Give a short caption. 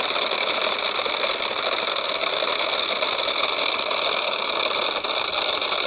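MJX X102H quadcopter's brushed motors and propellers whirring steadily at idle while it sits on the ground. The motors are stuck at idle: the transmitter is not shutting them off.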